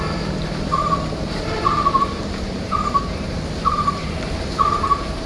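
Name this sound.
bird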